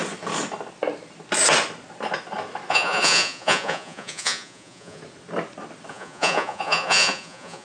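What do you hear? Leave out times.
Wooden guitar body blanks and metal tools being handled on a wooden workbench: an irregular string of knocks and clatters, some with a short metallic ring.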